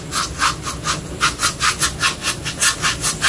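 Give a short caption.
Paintbrush stippling and scrubbing thick baking-soda paint paste onto a hollow plastic pumpkin.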